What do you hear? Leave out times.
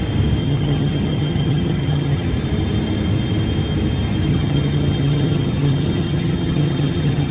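Steady roar of a Boeing 777-300ER's GE90 engines and rushing air, heard inside the cabin beside the wing during descent on approach.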